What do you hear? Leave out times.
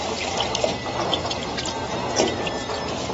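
Water dripping and trickling from a hand into a plastic basin of water, with small splashes as a hand moves in the water.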